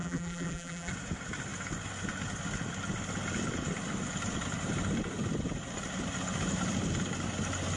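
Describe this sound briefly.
Kubota DC-70 PLUS rice combine harvester running as it cuts and threshes rice: a steady diesel engine drone over the dense noise of its working cutter and threshing machinery.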